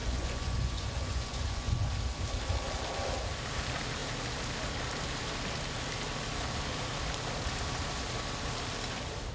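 Fire-hose water spraying and falling like heavy rain, over a steady low rumble, with a faint steady whine.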